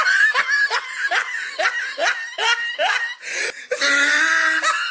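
A person laughing hard: a long run of short ha-ha bursts, about two or three a second, then a longer drawn-out laugh near the end.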